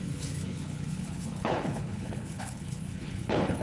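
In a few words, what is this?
firecracker tubes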